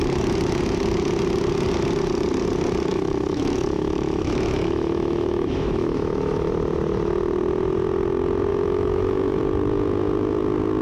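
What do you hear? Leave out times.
Mini bike engine running hard at a steady high-speed drone, with heavy wind rush over the microphone.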